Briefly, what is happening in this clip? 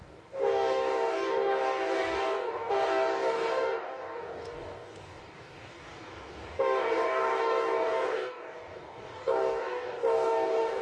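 Amtrak GE Genesis P42DC diesel locomotive blowing its chord air horn in a series of long and short blasts as it approaches, sounding for the grade crossings.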